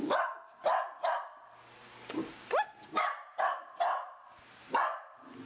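A puppy barking repeatedly: about ten short barks in quick runs, one about halfway through sliding up into a yip.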